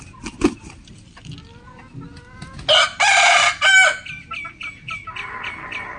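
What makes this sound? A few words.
rooster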